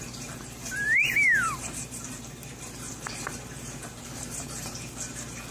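A short whistle about half a second in that rises and then falls, with a few faint clicks before and after it.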